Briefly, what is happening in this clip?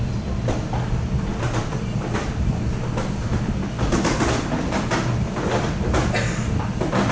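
Room ambience.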